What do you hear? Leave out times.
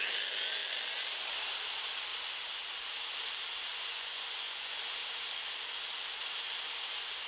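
Electric paddle mortar mixer (about 1800 W) running unloaded, out of the mortar, on a portable power station's AC output.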